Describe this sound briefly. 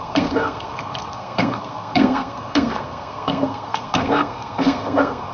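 A spatula stirring a thick coconut-cream fish curry in a frying pan.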